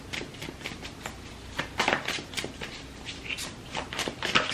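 Tarot cards being shuffled and handled: a string of irregular soft flicks and clicks, thickest about one and a half seconds in and again near the end.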